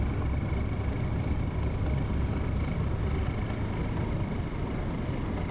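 Steady low rumble of a passenger ferry's engines running at slow speed, with a thin steady whine above it.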